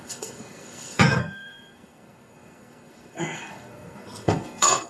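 A sharp metallic clank, like a metal tool or part set down or knocked on metal, rings briefly about a second in. A few lighter knocks and clatters follow near the end.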